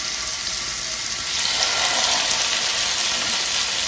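Marinated chicken breast fillets sizzling in hot oil in a grill pan, a steady hiss that grows louder about one and a half seconds in as a second piece is laid in.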